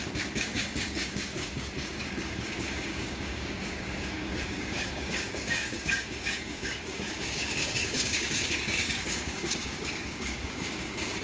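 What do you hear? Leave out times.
Freight train of open-top gondola wagons rolling past close by: a steady rumble with a continuous irregular clatter of wheels clicking over the rail joints.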